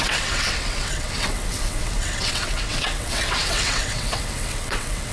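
Light handling noise on a worktable: scattered soft clicks and rustles over a steady low hum. It cuts in abruptly just after the start, with one sharper click near the end.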